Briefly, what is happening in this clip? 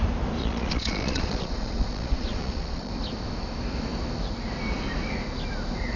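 Outdoor ambience.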